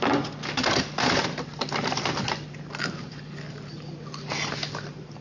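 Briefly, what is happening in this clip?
Brown paper fast-food bag rustling and crackling as a hand rummages in it.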